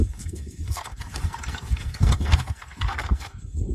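Paper flour packet crinkling and crackling as it is handled and opened, with irregular sharp clicks and taps throughout.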